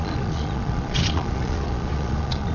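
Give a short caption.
A steady mechanical hum that holds several fixed tones over a low rumble, engine-like and unchanging, with scattered small clicks and knocks.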